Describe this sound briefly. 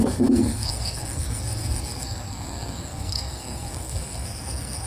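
Insects chirring steadily at a high pitch, with a faint even pulse.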